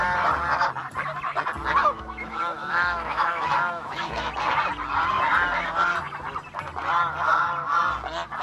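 A flock of white domestic geese honking over and over, many short calls overlapping, as they crowd around a basin of feed.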